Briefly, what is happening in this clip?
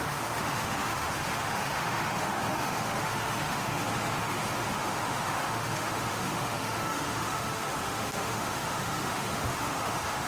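Steady outdoor rumble and hiss with no clear single event.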